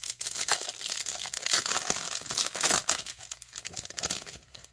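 Foil wrapper of a baseball card pack being torn open and crinkled in the hands: a dense crackling that thins out near the end.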